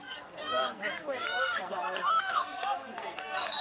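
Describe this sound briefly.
Several people's voices calling out and talking over one another, some high-pitched, with no single speaker standing out.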